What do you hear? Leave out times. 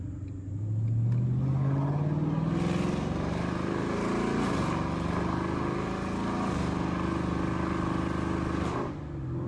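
2020 Ford Mustang GT's 5.0-litre V8 through a straight-piped MBRP cat-back exhaust, idling with an even pulse.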